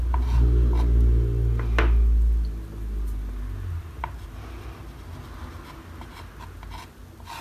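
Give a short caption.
Pastel stick scratching across textured watercolour paper in short, repeated strokes.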